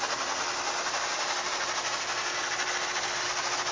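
Mesmergraph sand drawing machine running: its gear-driven turntable turns the magnets that drag steel balls through the sand. It gives a steady mechanical whir with a faint steady hum.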